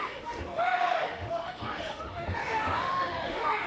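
Several voices at ringside shouting over one another at a kickboxing bout, calling out to the fighters, with a few faint thuds of blows landing.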